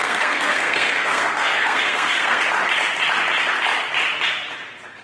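Spectators applauding at the end of a table tennis rally, the clapping dying away near the end.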